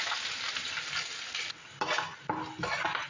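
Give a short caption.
Chopped onion, green chillies, garlic and curry leaves sizzling in hot oil with cumin in a stainless steel frying pan.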